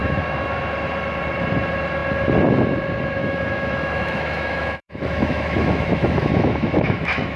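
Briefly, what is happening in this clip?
Steady industrial machinery hum with a constant whine held on several pitches, with gusts of wind on the microphone.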